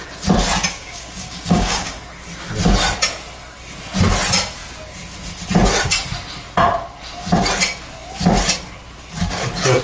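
Broad-bladed kitchen knife slicing raw beef on a wooden cutting board: irregular strokes, each ending in a knock of the blade on the board, about one a second.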